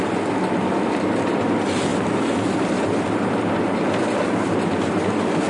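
Car driving on a snow-packed road: a steady rumble of tyres and engine.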